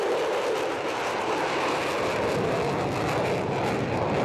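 F-16 Fighting Falcon fighter jet flying past with its jet engine running: a steady, dense rushing jet noise.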